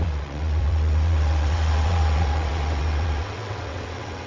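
A red JR two-car diesel railcar train running over a concrete viaduct, a steady low engine and wheel rumble that fades over the last second or so as it pulls away.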